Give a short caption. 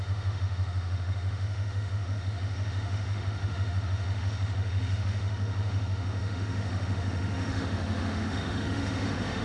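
Metre-gauge diesel locomotive's engine running at a steady, fast low throb as it hauls the express out of the station.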